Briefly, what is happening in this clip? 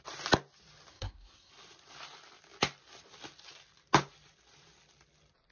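A bubble-wrap package being torn open and crinkled, in scattered sharp rips and crackles.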